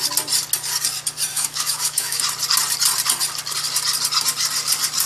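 Wire whisk beating brown gravy in a small metal saucepan, a rapid run of scrapes and clicks against the pan.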